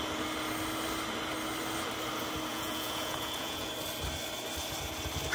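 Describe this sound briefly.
Wet/dry shop vacuum running steadily, its hose sucking ash and dust out of a cinder-block fire pit.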